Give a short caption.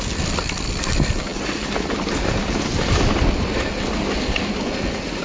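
Electric mountain bike ridden along a dirt singletrack: wind buffeting the microphone, tyres rolling over dry ground and leaves, and scattered knocks and rattles as the bike goes over bumps.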